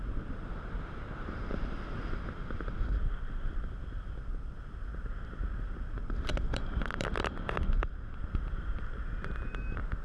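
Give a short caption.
Wind noise from the airflow of a paraglider in flight buffeting a GoPro Hero 3's microphone: a steady low rumble.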